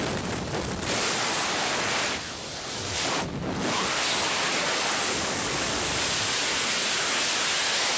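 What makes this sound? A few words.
wind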